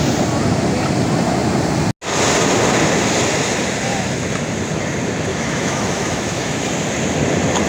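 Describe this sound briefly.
Sea surf breaking and washing up a sandy beach.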